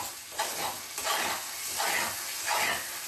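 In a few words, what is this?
stirring spoon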